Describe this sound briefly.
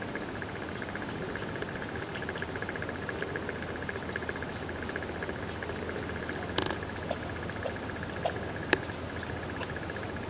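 Crickets chirping faintly in a fast, steady trill.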